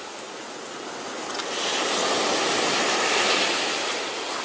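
Ocean surf breaking and washing up a sandy beach, the rush swelling about one and a half seconds in and easing off near the end.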